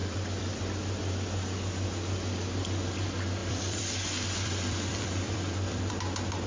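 Water poured from a jug into a small cup, then the cup's contents splashed into a stainless steel wok of hot sauce about three and a half seconds in, over a steady low hum. Near the end, a seasoning bottle is shaken over the wok, giving a quick run of ticks, about seven a second.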